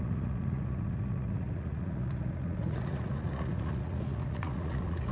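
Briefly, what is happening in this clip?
Yanmar 3TNE88 three-cylinder diesel of a Kobelco SK40UR mini excavator running steadily, its note shifting a few times as the boom and arm are worked hydraulically.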